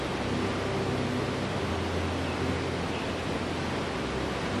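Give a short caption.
Steady rushing of a cascading waterfall.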